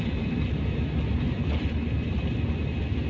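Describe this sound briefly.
Airliner jet engines at takeoff thrust, heard from inside the cabin during the takeoff roll: a loud, steady low rumble with a faint high whine above it.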